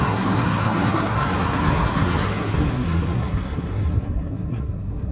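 American LaFrance fire engine idling as a low, steady rumble, with a hiss that fades away over the first few seconds.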